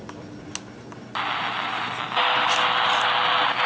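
A few light clicks of buttons pressed on a Grundig E Traveller VII portable radio, then the radio's speaker comes on with a steady hiss of static between stations, stepping louder about a second later.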